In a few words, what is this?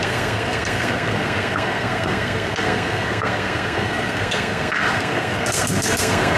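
frying egg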